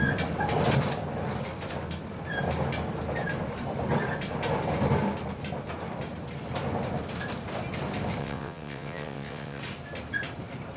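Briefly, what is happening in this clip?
MAZ 105 articulated city bus riding along, heard from inside.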